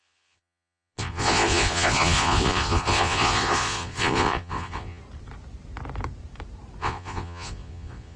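A folded paper leaflet being unfolded and handled, crackling and rustling with sharp crinkles. The crackling starts about a second in, runs for about three seconds, then fades to a few light crinkles.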